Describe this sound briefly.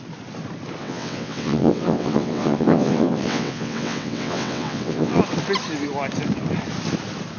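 Wind buffeting the microphone over the rush of water along a sailboat's hull while under sail, swelling and easing in gusts.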